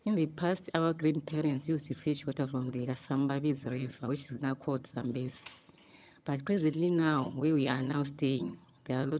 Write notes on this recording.
...we discover that the issue of getting water for the family will be an issue not easily understood by listeners from places where water flows continuously from taps... so we asked Lucia to try again, focusing just on the issue of water... the workshop was convened by Zubo Trust, Zubo Trust is a women’s organization bringing women together for self-empowerment.